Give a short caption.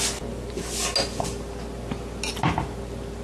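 Kitchen handling sounds as diced avocado is added to a bowl of rice: a few light knocks and clinks of utensils and dishes.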